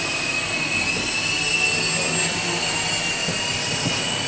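Blade mCX micro coaxial RC helicopter in flight: the steady high-pitched whine of its small electric motors and rotors, drifting slightly in pitch.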